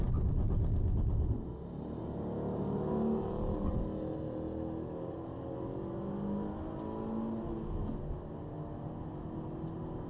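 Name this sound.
car engine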